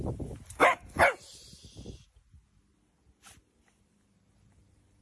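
Miniature dachshund giving two sharp barks about a third of a second apart, around half a second in, after a low rumble.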